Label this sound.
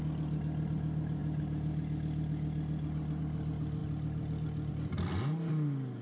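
car engine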